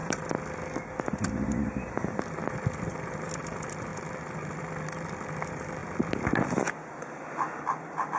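Scattered light clicks and taps from a hand handling an iPad in its dashboard mount, over a faint steady car-cabin hum, with a short cluster of louder knocks about six seconds in.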